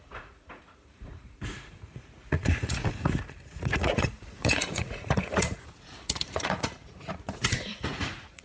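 Handling noise from a phone being held and moved: irregular scrapes, rubbing and small knocks against the microphone. They are sparse at first and turn busier about two and a half seconds in.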